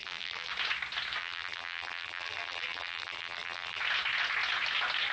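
Audience applauding, a dense patter of many hands clapping that builds over the first couple of seconds and then holds steady.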